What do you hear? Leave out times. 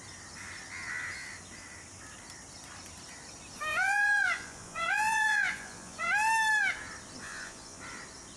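Indian peacock calling.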